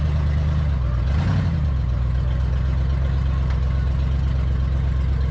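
Demolition derby car's engine idling steadily close under the hood-mounted microphone, with one brief louder burst of noise about one and a half seconds in.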